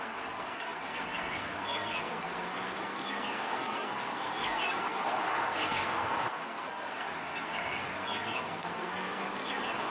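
Outdoor ambience: a steady rushing hiss with a small bird chirping over it, short calls about once a second. The hiss falls away abruptly about two-thirds of the way through.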